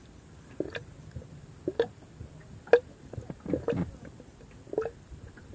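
Small waves lapping against a boat's hull: soft, wet slaps coming irregularly about once a second.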